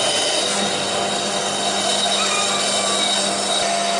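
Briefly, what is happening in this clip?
Bandsaw running and cutting a circle through a pine board, a steady loud cutting noise over the motor's hum.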